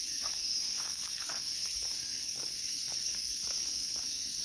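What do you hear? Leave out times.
A steady, high-pitched drone of cicadas in summer woodland.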